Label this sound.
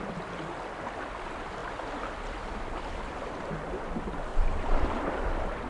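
ocean waves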